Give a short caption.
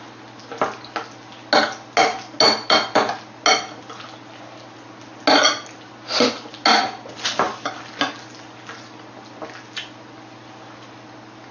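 Metal spoon clinking and scraping against a ceramic bowl while stirring and scooping sauce-coated rice.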